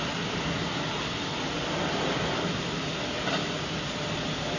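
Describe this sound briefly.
Keikyu electric train running at speed, heard from inside its rear cab.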